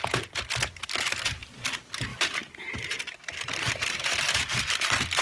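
Cardboard chocolate advent calendar box being handled and turned around on a plastic high-chair tray. Scattered, irregular taps and clicks of fingers and card, with a louder rustle near the end.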